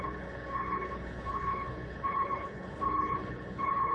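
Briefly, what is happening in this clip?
Caterpillar 621F wheel tractor-scraper's diesel engine running as the machine reverses.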